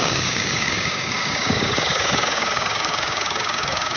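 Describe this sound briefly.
Mitsubishi Triton 4D56 turbodiesel idling with a whine from the belt-driven accessories, a "wing-wing" that sounds like a turbo but isn't, along with a light "tak-tak" catching noise.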